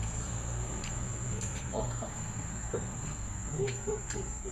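A steady high-pitched insect drone, with a baby's short grunting coos about two, three and four seconds in.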